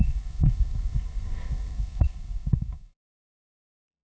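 About five soft, low knocks spaced unevenly over three seconds, two of them with a faint high ping. Then the sound cuts off into complete silence.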